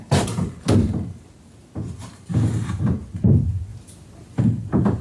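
Scattered wooden knocks and thuds from handling boards and tools against a wooden dory hull, the two sharpest about half a second in and about three seconds in, with softer taps between.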